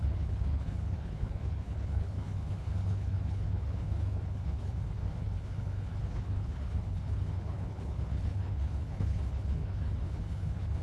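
Boat under way on open water: a steady low engine rumble, with water rushing past the hull and wind on the microphone.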